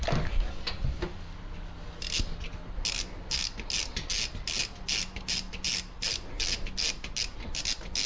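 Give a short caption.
Socket ratchet backing out the 12 mm bolts of an engine's VTEC spool valve. Scattered clicks and clanks come first.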